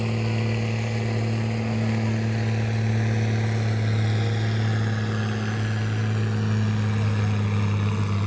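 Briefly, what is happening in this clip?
Farm tractor's diesel engine running at full load while pulling a weight sled, one steady deep drone.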